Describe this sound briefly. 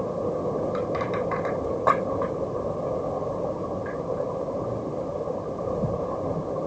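Underwater swimming-pool ambience.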